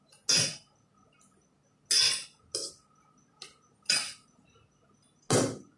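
Metal forks clinking and scraping against stainless steel bowls while noodles are eaten: about six short, sharp clinks at irregular intervals.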